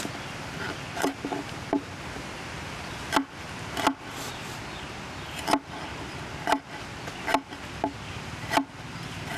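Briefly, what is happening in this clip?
Meat cleaver chopping galangal root on a thick wooden chopping block.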